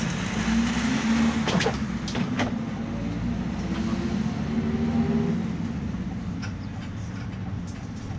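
Iveco Daily diesel minibus driving, heard from inside the cabin: a steady engine and road rumble with squeaks and creaks from the undercarriage, including a few short clicks about one and a half seconds in.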